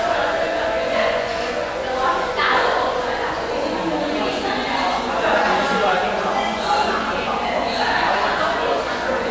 Burger King near TP Station